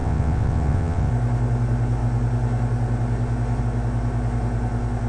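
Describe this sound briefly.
Steady low machine hum, like a running fan or motor.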